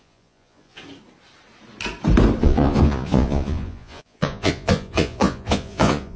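Thuds and scuffling of a person falling onto a hard floor, then a quick run of about seven sharp knocks.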